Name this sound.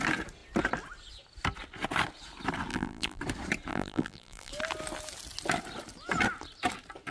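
shovel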